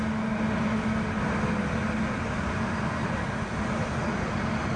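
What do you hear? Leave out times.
Airbus A320neo jet engines running at idle while it taxis: a steady roar with a constant low hum.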